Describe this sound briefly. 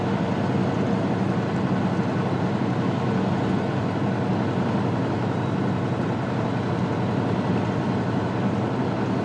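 Semi truck driving at highway speed, heard from inside the cab: a steady drone of the diesel engine with tyre and road noise.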